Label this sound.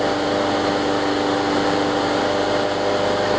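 lawn mower engine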